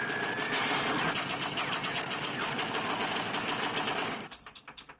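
Gatling gun firing one long, rapid, continuous burst that stops about four seconds in, followed by a few separate cracks.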